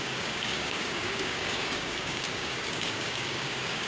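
Steady rain falling on a street and pavement, with individual drops ticking close by.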